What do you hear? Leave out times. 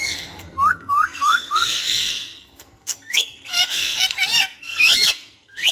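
Indian ringneck parakeet calling and chattering in bursts of short, sharp rising whistles and squawks.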